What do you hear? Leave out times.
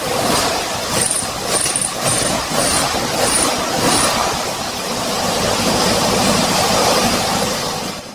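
A few short bursts.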